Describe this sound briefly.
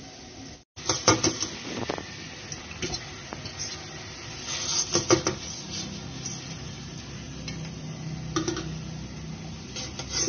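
Batter-coated okra frying in hot oil in an aluminium kadai, sizzling steadily, while a wire-mesh skimmer scrapes and clinks against the pan as the fried pieces are lifted out.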